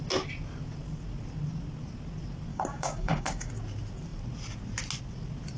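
Plastic parts of an LED bulb knocking and clicking as they are handled: two knocks near the start, then a quick run of clicks about two and a half seconds in as the diffuser dome is pressed onto the glued base, and one more click later.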